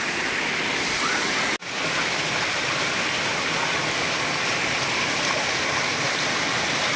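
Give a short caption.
Small fountain jets bubbling up and splashing steadily into a tiled basin, a close, even rush of water.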